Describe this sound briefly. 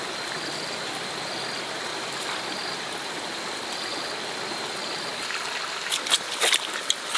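Steady rushing hiss of falling water, with a high thin insect drone in the background.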